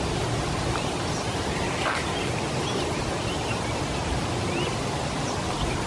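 Outdoor ambience: faint scattered bird chirps over a steady low rumble, with a short noise about one and a half seconds in.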